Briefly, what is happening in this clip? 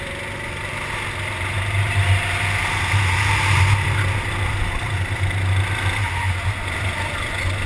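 Kart engine heard onboard at speed, its pitch climbing along the straights and falling away into the corners several times over the lap.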